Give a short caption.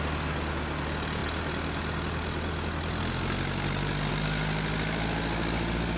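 Surf washing on the beach.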